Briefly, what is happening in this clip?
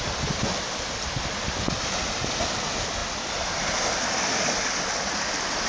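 Fast-flowing river floodwater rushing past in a steady, even roar, with a few low bumps on the microphone.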